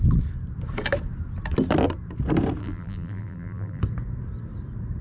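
A released fish splashing back into the water, then a few short pitched calls.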